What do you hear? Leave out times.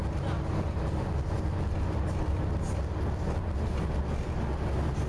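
Scania OmniCity double-decker bus heard from inside while driving: a steady low engine drone with road noise, the engine note shifting a few times.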